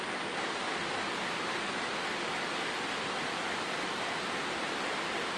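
Steady, even hiss of background noise with no other events: room and recording noise.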